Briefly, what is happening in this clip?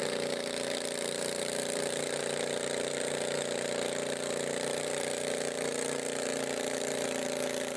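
Garden tractor engine running loud and steady.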